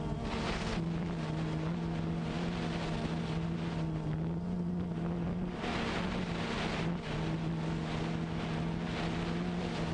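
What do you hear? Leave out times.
DJI Phantom 2 quadcopter's motors and propellers buzzing steadily in flight, heard from the camera mounted on it, with wind buffeting the microphone.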